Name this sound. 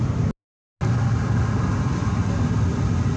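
background noise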